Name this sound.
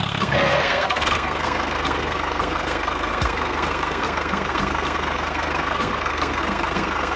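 tractor engine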